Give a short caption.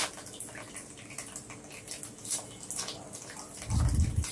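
Knife scraping and cutting the peel from a green plantain over a stainless-steel sink.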